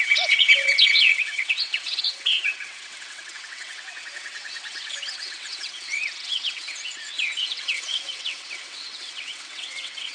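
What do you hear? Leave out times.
Songbirds singing.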